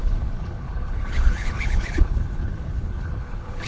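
Wind rumbling unevenly on the microphone over water lapping against the side of a small boat on open sea.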